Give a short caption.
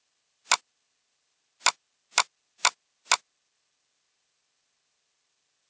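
Computer mouse clicking: single sharp clicks at irregular intervals, about fourteen in all.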